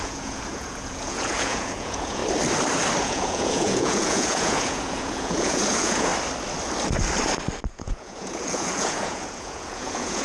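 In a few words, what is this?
waves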